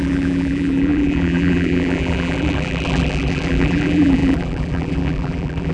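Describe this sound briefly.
Motor scooter engines running while riding along, with the steady rush of wind over the microphone.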